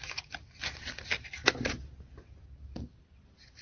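Small paperboard product box handled and opened by hand: a few light clicks and scrapes of cardboard as the end flap is worked loose, mostly in the first two seconds, then fainter rustling.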